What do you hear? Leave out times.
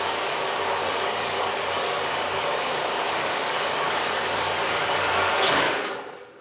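Horizontal cutoff bandsaw running steadily, its blade cutting through a metal part clamped in the vise.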